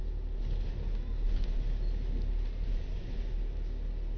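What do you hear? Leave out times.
Double-decker bus's engine and road noise heard from inside on the upper deck, a steady low rumble as it drives through town.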